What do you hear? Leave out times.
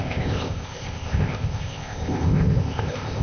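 Six-wheel diesel dump trucks running on a dirt road, a steady low engine drone that swells and eases as they move.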